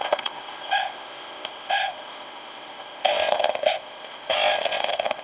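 Sleeping hamster snoring: three short rasping, rattling snores, with three brief squeaky whistles in between.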